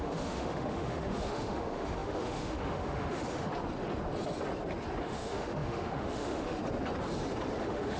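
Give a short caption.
Narrow-gauge steam tank locomotive pulling away, heard from the carriages behind it: a regular beat of exhaust chuffs that gradually quickens, over the rumble and clatter of the wooden coaches on the track, growing louder as the train gathers speed.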